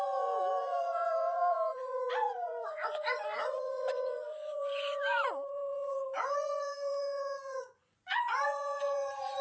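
Small terrier howling in long, drawn-out notes with sliding pitch breaks, pausing briefly a little after seven and a half seconds in and then howling again.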